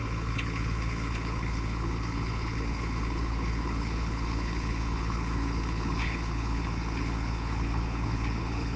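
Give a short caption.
JCB 3DX backhoe loader's diesel engine running steadily at a constant pitch while the backhoe digs.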